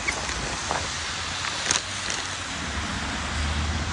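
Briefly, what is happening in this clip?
Steady noise of a bicycle ride along a wet road in heavy rain, with swells of low rumble and a few sharp clicks.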